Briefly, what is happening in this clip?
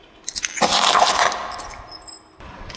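Car tyre rolling over and crushing hard plastic toys and bottles.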